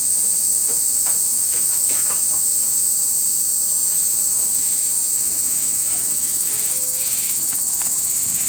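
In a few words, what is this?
insects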